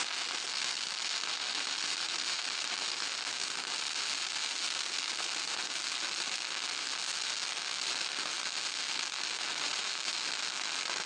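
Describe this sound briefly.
Gasless flux-core wire-feed welding arc from a modified Harbor Freight 90-amp flux core welder, running one continuous bead into the inside corner of an angle-iron cope joint as a steady, dense crackle.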